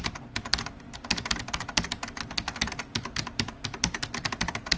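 Computer keyboard typing: a fast, irregular run of key clicks that cuts off abruptly shortly before the end.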